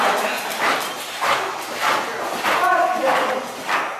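Horse cantering on soft arena footing: dull hoofbeats in a steady rhythm, a stride about every half second or a little more.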